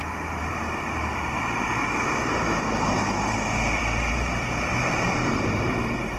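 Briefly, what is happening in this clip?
Traffic on a city street: a car driving past close by.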